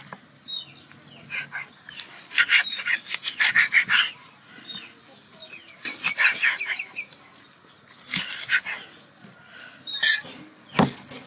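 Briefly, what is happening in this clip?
Kitchen knife slicing through puffed, porous food sheets on a wooden chopping board.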